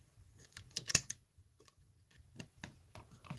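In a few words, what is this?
LEGO bricks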